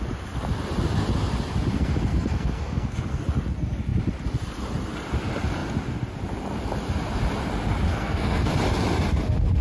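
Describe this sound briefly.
A low steady hum, likely a vehicle engine running.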